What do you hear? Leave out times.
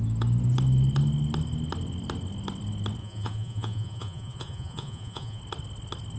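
Golf ball bouncing on the steel head of an 8-pound sledgehammer.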